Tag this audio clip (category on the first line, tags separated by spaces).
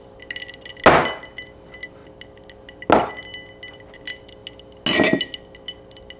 Sound effects > Objects / House appliances
clink counter glass glasses ice